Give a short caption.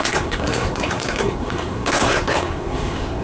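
A run of close, irregular clicks and rustles near the microphone.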